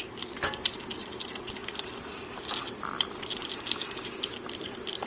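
A skunk gnawing kernels off a cooked corn cob: faint, irregular crunches and small clicks of teeth on the kernels, keeping up throughout.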